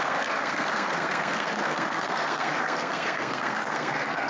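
An audience applauding, a steady dense clapping that eases slightly in the last second or so.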